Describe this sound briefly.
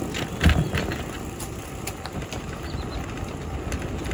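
Bicycle being ridden on an asphalt road.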